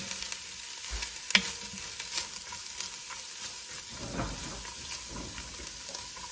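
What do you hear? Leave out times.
A wooden spoon stirs diced red onion in an enamelled cast-iron pot, scraping and knocking against the pot, with a faint sizzle underneath. The sizzle is the onions dry-sautéing before any oil is added.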